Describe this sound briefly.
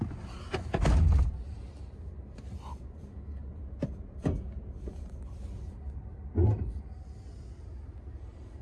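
Handling knocks and thumps inside a pickup truck's cab.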